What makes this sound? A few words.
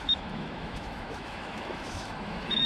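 pinpointer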